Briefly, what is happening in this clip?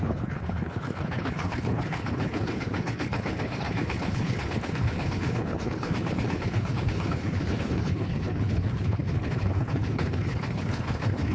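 A homemade grandong farm truck's single-cylinder diesel engine running steadily while the truck drives along, a rapid, even chugging beat.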